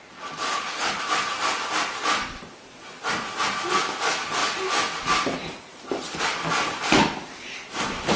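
Rapid scratching and rubbing strokes, about five a second, in three runs of two to three seconds each, from a Samoyed puppy scrabbling at a sofa and a wooden floor while a child scrambles on the sofa.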